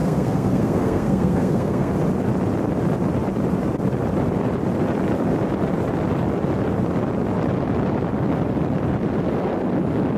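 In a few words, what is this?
wind noise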